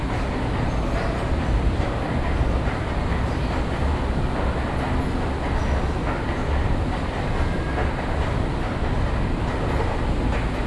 A pair of moving staircases leading to the basement entry of a store.
Projekt - Klangpromenade Essen - topographic field recordings and social ambiences
8 June 2011, 23:44